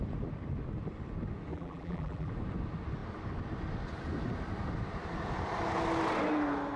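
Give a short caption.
Wind buffeting the microphone of a camera on a moving bicycle, a steady rumble with road noise underneath.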